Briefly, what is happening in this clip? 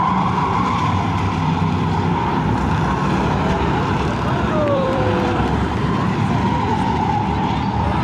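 A pack of short-track stock cars racing through a turn of a paved oval, many engines running together.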